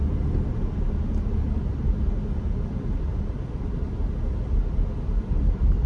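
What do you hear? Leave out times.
Steady low rumble of road and drivetrain noise inside the cabin of a 2023 Audi Q5 compact SUV at city speed, easing off as the car slows from about 34 to 27 mph.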